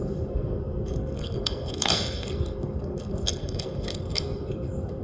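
Boning knife cutting at the knee joint of a deer hind leg: a few sharp snips and crunches as the blade works through tough tendon and cartilage around the knuckle. The loudest crack comes about two seconds in.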